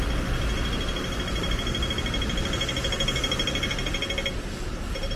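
Hong Kong pedestrian crossing's audible signal beeping in a rapid pulsing stream, which stops a little over three and a half seconds in and gives way to slow single beeps about a second apart, the change from the walk phase to the wait phase. A steady low traffic rumble runs underneath.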